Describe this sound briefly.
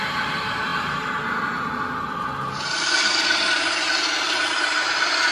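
N-scale model trains running on the layout's track: small electric motors whirring and wheels clattering and scraping over the rails.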